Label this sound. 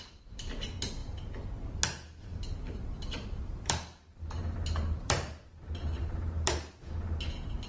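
hammer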